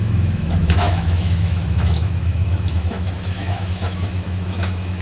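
A metal spatula stirring chicken and yogurt masala in a coated pot, with a few scrapes and clinks against the pot. A steady low hum runs underneath and is the loudest sound.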